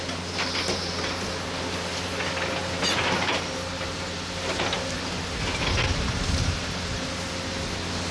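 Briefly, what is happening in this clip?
Doosan crawler excavators' diesel engines running steadily under load, with repeated sharp metallic clanks from the buckets and arms as they dig and swing.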